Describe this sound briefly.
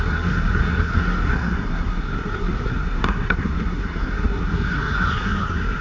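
GS dual-sport motorcycle engine running steadily at low road speed, heard from the bike itself.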